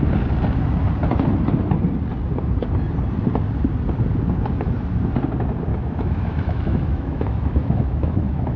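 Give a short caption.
Many distant fireworks and firecrackers going off across the city: a near-continuous scatter of bangs and pops over a steady low rumble.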